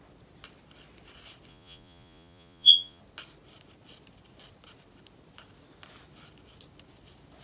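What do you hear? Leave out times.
Knitting needles clicking and scraping softly as stitches are worked in cotton yarn.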